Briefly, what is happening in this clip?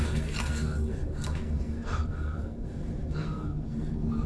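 A man breathing heavily in short, ragged gasps, over a low steady drone.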